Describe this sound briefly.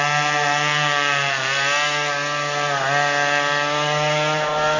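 Go-kart's small engine running, its pitch wavering up and down with the throttle.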